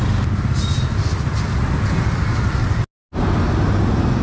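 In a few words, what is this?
traffic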